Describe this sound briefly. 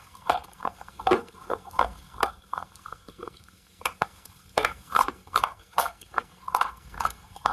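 White chalk sticks being bitten and chewed close to a microphone.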